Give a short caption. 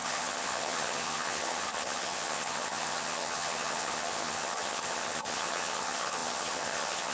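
Mira Advance ATL thermostatic electric shower running on full cold, water spraying steadily from the shower head into the cubicle, with a faint steady hum underneath. This is its post-installation commissioning run.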